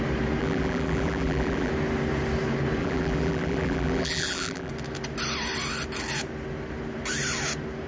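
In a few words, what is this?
electric arc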